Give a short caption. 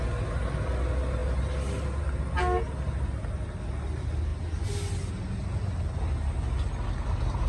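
Heavy truck engines running with a steady low rumble as sugarcane trucks work through a sharp bend.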